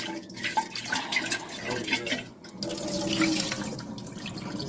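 Baking-soda water sloshing unevenly around inside a glass pickle jar as the jar is swirled by hand, spreading the paste over the inside to draw out the pickle odor.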